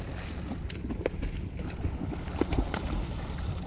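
Wind buffeting the microphone over water lapping around a small boat at sea, with scattered sharp clicks or splashes.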